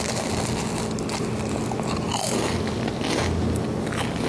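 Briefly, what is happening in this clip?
Biting into the crisp crust of a homemade French baguette.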